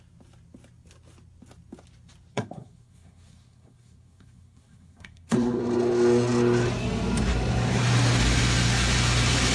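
Small handling clicks and one sharper click, then a little over halfway a cobbler's shoe finishing machine is switched on: its motors start suddenly and run steadily with a loud hum and whir.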